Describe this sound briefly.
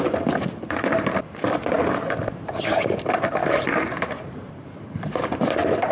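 Skateboard on a rain-wet asphalt street: wheels rolling in four short runs, each broken by sharp clacks as the board is popped, flipped and lands.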